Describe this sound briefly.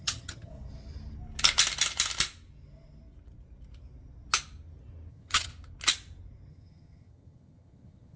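Sharp metallic clicks of a Glock pistol being worked by hand after a new trigger shoe has been fitted.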